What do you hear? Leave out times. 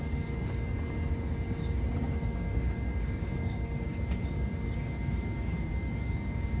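Footsteps on a boardwalk deck, with wind rumbling on the microphone and a faint steady hum.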